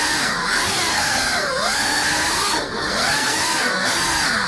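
GEPRC CineLog 35 FPV drone's motors and propellers whining, the pitch swooping up and down about once a second as the throttle changes, with a brief drop near the middle.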